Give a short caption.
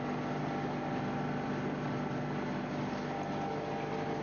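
Concrete-casting machinery running with a steady, loud motor drone and hum.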